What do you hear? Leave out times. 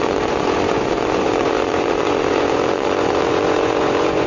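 Racing kart engine running hard at high revs, a steady buzzing note.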